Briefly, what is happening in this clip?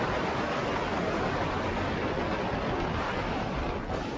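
Wind rushing over the microphone on a moving motorcycle, with the engine running underneath.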